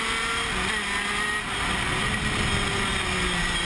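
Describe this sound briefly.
Tony Kart KZ125 shifter kart's 125cc single-cylinder two-stroke engine at racing speed, heard onboard, its high-pitched note climbing and dropping again and again as the driver accelerates out of and brakes into the corners.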